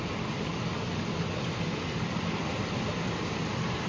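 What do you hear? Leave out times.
Steady rushing and hissing of water at a steaming hot-spring vent at the foot of a rock face, unchanging throughout.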